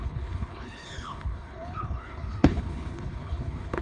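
Aerial fireworks exploding: one sharp bang about two and a half seconds in, then a quick run of crackling near the end, over a low rumble. A few high, sliding cries sound in the first half.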